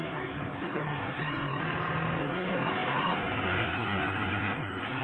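Steady outdoor background noise, an even hiss that swells a little in the middle and dips briefly near the end.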